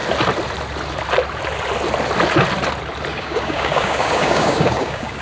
Sveio, Norwegen - Norway, Holsvik, rock crevice
On the rocks at the ford water. The sound of the water lapping in and out a deep rock crevice. A motor boat starting increases the waves.
international sound scapes - topographic field recordings and social ambiences